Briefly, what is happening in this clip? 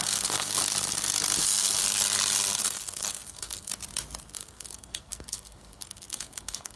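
High-voltage arcing from a microwave oven transformer burning a fractal pattern through wet wood, with the burn paths joined between the electrodes: a loud hissing, sizzling crackle over a low electrical hum.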